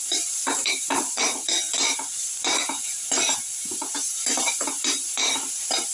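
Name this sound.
frying pan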